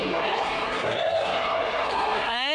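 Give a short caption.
Basketball being dribbled and bouncing on a hardwood gym floor during live play, with shouting voices in a large, echoing gym.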